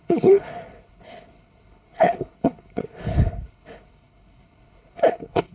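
A person sneezing softly, set off by dust, several times over: one sneeze near the start, another about two seconds in, and a quick run of short sneezes near the end, with breaths between.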